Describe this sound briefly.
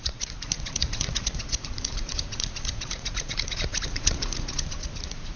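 Barber scissors snipping very fast right at the microphone, a rapid run of crisp blade clicks.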